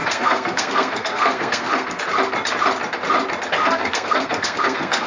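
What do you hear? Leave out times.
Ruston Hornsby stationary diesel engine running steadily with a regular beat.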